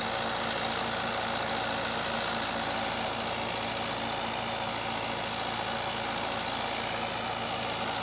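Mahindra 575 DI XP tractor's four-cylinder diesel engine running steadily under load, driving a rotavator that is sunk into the soil.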